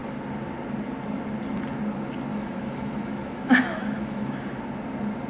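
A steady low machine hum, with one brief vocal sound whose pitch falls quickly about three and a half seconds in.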